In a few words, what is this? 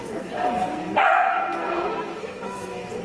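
dog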